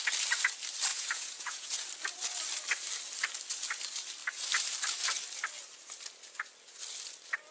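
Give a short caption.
White-breasted waterhen (ruak-ruak) calling.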